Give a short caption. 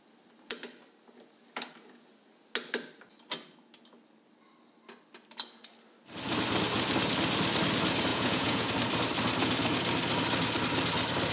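A ratchet clicks and tools clink as the cylinder-head nuts of a Triumph Tiger 100 are re-torqued.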